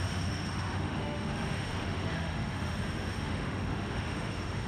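Disneyland Autopia ride cars' small gasoline engines running steadily in the loading area, a continuous low engine drone under general crowd noise.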